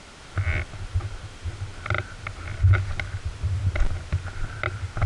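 Footsteps crunching on loose gravel, with an uneven low rumble of handling noise on the microphone starting about half a second in.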